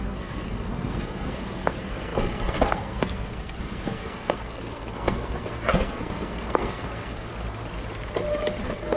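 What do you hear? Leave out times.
Mountain bike riding down a dry dirt trail: a steady low rumble of the tyres rolling, with frequent clicks and knocks as the bike rattles over bumps.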